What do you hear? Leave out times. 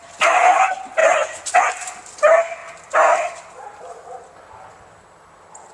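Beagle baying on a scent.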